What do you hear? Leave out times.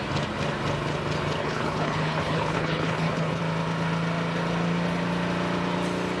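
Allis-Chalmers D21 pulling tractor's turbocharged diesel engine running while hooked to the sled.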